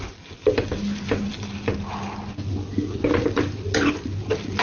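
Steel masher and ladle mashing boiled potatoes into the vegetables in a frying pan: irregular soft knocks and scrapes of metal against the pan, over a light sizzle of the cooking bhaji.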